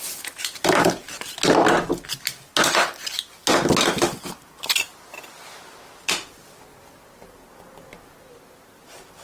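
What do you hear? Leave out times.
Handling knocks and clicks as a silicone mould is flexed open and the fresh white-metal casting is taken out and laid on the work surface.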